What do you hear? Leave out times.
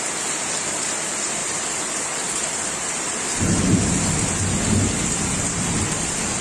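Steady rain falling, a continuous hiss.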